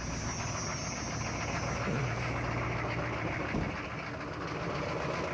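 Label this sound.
diesel engine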